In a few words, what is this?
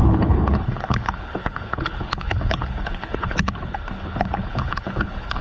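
rain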